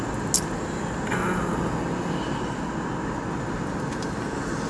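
Steady low rumble of car cabin noise, with a short click about half a second in.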